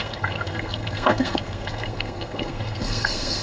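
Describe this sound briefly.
Hand coffee-making.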